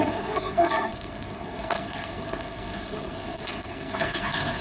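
A metal spatula clicks against a nonstick frying pan as a flatbread is turned, one sharp click about two seconds in after a few lighter taps. A faint frying hiss comes from the pan near the end.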